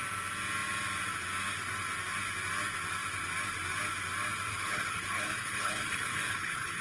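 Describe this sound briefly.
Snowmobile engine running as the sled rides along a trail.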